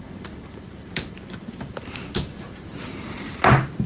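A few sharp, separate plastic clicks and taps from a plastic pry tool working the locking latch of a laptop's ribbon-cable connector, with a louder knock near the end.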